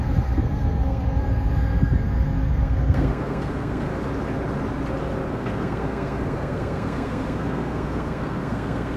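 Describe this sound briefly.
A passenger ferry's engines running with a steady low drone and hum. The sound is heard on deck with wind noise.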